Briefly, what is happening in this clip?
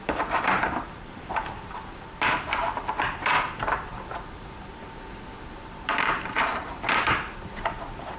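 Small geometric test blocks clicking and knocking as they are picked up and set one at a time into the slots of a Minnesota Spatial Relations Test board. The taps come quickly and irregularly, with a couple of short pauses, over a steady faint hum.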